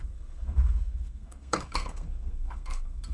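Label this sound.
sewing machine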